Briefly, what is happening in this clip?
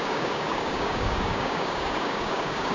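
Water of a shallow rocky stream rushing and splashing over stones, a steady noise.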